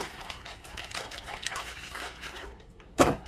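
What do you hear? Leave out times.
Plastic zipper storage bag being pulled open at its zip seal and handled, crinkling throughout.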